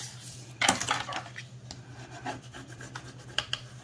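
Heavy white cardstock being slid and turned on a cutting mat by gloved hands: a few faint scrapes and rustles of paper, the clearest about a second in.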